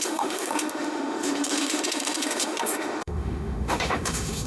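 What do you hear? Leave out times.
Scissors cutting a paper template, with quick rustling snips and a few sharper clicks of the blades.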